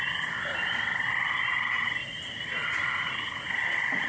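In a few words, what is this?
frog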